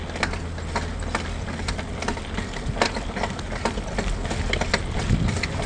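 Bicycle rolling over a rough dirt trail, its parts rattling in sharp irregular clicks, about two or three a second, over a steady low rumble.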